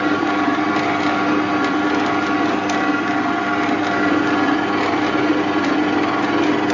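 Stand mixer running steadily, its dough hook kneading bread dough in a stainless steel bowl: an even motor whir with a constant hum.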